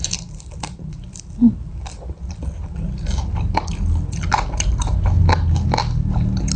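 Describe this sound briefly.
Close-miked chewing and biting of spicy fried chicken, with small crunches of the battered coating and wet mouth clicks.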